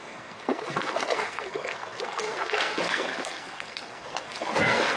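Rushing river water with irregular splashing as a hooked rainbow trout thrashes at the surface while being landed, with a louder burst near the end.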